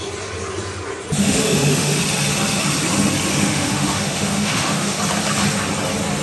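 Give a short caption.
Running water.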